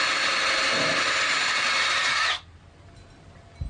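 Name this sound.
drill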